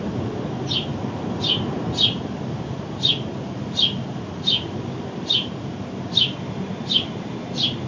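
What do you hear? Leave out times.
House sparrow cheeping.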